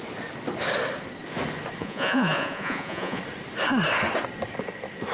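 A person's heavy breathing after a steep climb. There are four loud exhales about a second and a half apart, each ending in a short falling sigh.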